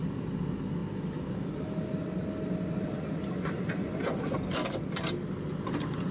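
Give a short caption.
JCB 3DX Super backhoe loader's diesel engine running steadily under digging work, with scattered sharp knocks and clicks from the backhoe arm and bucket working in wet mud.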